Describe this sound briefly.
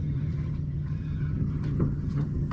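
Rubber bumper weight plate set down on a solar panel lying on a car hood: two dull knocks late on.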